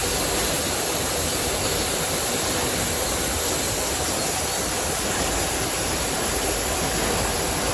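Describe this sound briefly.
Steady machine noise of a running bottle packaging line (unscrambler, conveyors and sleeve applicator), an even rushing din with no distinct beat or tone.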